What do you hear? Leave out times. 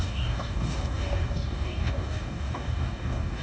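Goat bleating.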